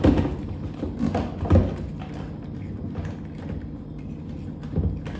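Light knocks and clicks of a plastic blender jar being set on its base and handled. There are several in quick succession at first and another pair about five seconds in.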